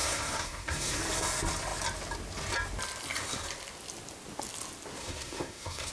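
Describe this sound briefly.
Silicone spatula stirring and scraping a sticky mass of slivered almonds in a stainless steel pot over heat, the buttery mixture sizzling lightly.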